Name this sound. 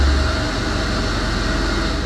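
TV static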